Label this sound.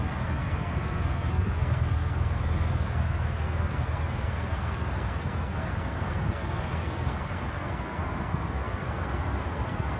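motorcycle engine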